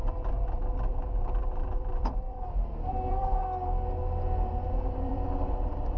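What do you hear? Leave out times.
Cat 289D compact track loader's diesel engine running steadily under load, heard from inside the cab as a low drone with a steady whine.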